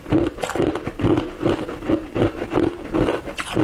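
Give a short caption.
Hard ice cubes being bitten and chewed close to a clip-on microphone: crisp crunching and cracking in a steady chewing rhythm.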